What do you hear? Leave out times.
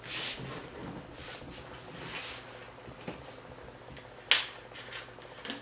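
Close-miked chewing and mouth sounds from someone eating, with a few sharp clicks and taps.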